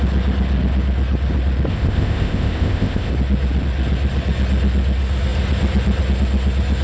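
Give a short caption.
Norfolk Southern diesel-electric freight locomotive running as it approaches, a steady low engine drone with a fine pulsing throb.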